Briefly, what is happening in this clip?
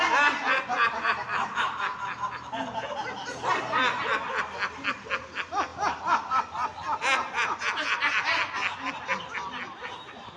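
A group of people laughing together in a laughter-yoga exercise: deliberate, long, rhythmic ha-ha laughs from many voices overlapping without a break.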